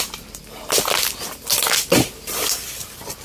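Irregular sharp cracks and crunches, several in quick succession midway, as a dodos (chisel blade on a long pole) chops into the bases of oil palm fronds.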